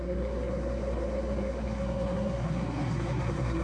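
Case IH 2688 rotary combine harvester running while harvesting black beans: a steady engine hum with a constant high whine over it, swelling slightly about half a second in and then holding even.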